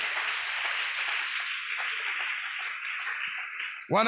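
Congregation applauding and acclaiming in a large hall, a steady spread of clapping that eases off slightly toward the end.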